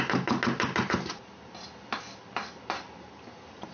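Chef's knife rapidly chopping fresh parsley on a wooden cutting board, about seven strokes a second, stopping about one and a half seconds in; a few scattered light knocks follow.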